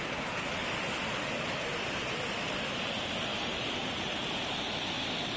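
Waterfall cascading over wide rock ledges into rapids: a steady rush of white water.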